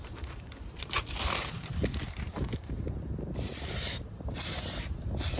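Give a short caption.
Swiss Army knife's small blade slicing through newspaper held in the air: a run of short papery scrapes and rustles as strips are cut. Wind rumbles on the microphone throughout.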